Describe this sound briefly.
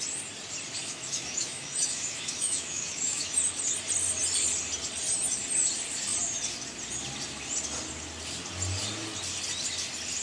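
A flock of common starlings, juveniles and adults, chattering in a tree.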